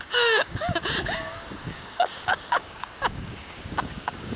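A woman laughing in short bursts, louder in the first second or so, then a few brief sharp laughs and quieter stretches.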